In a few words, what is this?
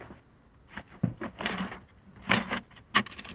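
handling noise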